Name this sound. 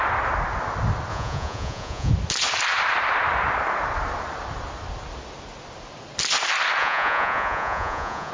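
rifle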